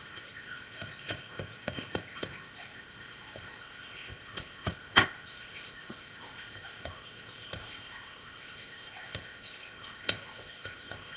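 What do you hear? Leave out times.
A utensil stirring food in a mixing bowl by hand.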